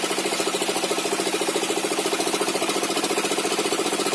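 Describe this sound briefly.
Engine-driven homemade table saw running loud and steady as it rips a slab of old mahogany, the engine with a knocking beat.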